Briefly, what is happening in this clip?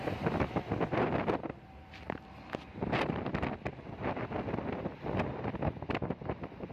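Wind buffeting the phone's microphone in uneven gusts, over the rumble of a moving vehicle.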